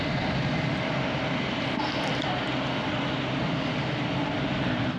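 Steady outdoor background rush, heavier in the low range, with a faint steady hum and a small click about two seconds in. It eases slightly near the end.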